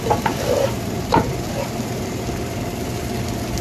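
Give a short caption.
Pancit noodles being stir-fried and tossed in a pot: a steady frying sizzle under a low hum, with scattered clicks and knocks of a wooden spoon and plastic spatula against the pot.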